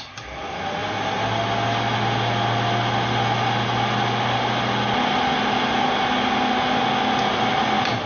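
A nearly 90-year-old restored vacuum cleaner's brushed electric motor, switched on with a click, whining up to speed and running steadily with a rushing air sound. About seven and a half seconds in it is switched off with a click and spins down. This is its test run after restoration, and it runs smoothly.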